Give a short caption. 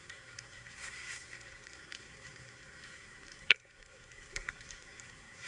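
Underwater sound muffled by a GoPro's waterproof housing: a steady faint hiss with scattered clicks and knocks of the rig.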